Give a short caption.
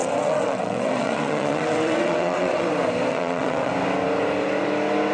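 Two V8 drag cars, a 2014 Camaro SS on nitrous and a supercharged 5.3 Silverado, are held at a loud low rumble on the line.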